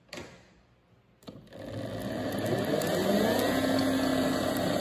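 Home-built electric-vehicle motor switched on and spinning up, with a couple of clicks just before it starts. Its whine rises for about two seconds and then holds steady over a broad mechanical running noise.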